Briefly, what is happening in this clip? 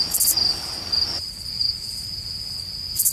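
Crickets chirping in a steady pulsing trill.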